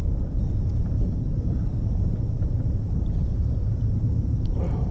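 Steady low rumble of wind buffeting a camera microphone out on open water.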